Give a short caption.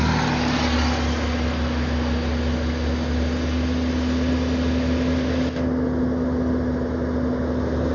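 Isuzu truck's diesel engine droning at steady revs as it comes slowly up to and past the roadside.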